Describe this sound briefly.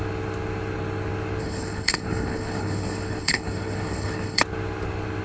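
Computer mouse clicks: one.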